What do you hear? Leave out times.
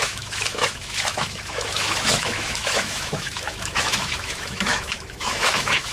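Dog pawing and splashing in the water of a plastic kiddie pool: irregular splashes and sloshing.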